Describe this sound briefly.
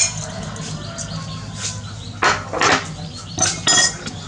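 Irregular light clinks and taps against a stainless steel bowl.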